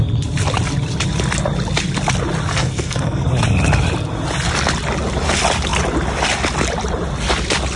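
Footsteps sloshing through rain-soaked mud and puddles, with irregular snaps and swishes of wet brush underfoot.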